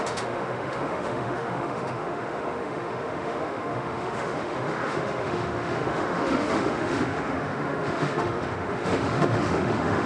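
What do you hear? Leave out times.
Electric train running along the track, heard from inside the cab.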